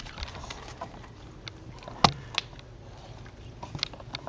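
A few light clicks and taps, the sharpest about two seconds in, from a West Highland White Terrier moving about at a sliding glass door.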